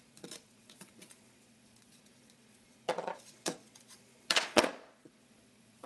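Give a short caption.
Hard plastic enclosure parts and a hard drive being pulled apart, handled and set down on a desk: scattered clicks, knocks and clatters in short clusters.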